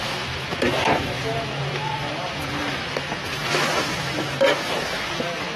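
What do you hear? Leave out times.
Beef frying in a pan: a faint sizzle, with a few sharp clicks of a utensil against the pan.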